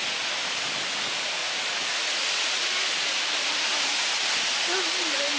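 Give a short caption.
Water pouring over a small stone weir on a river, a steady rushing hiss.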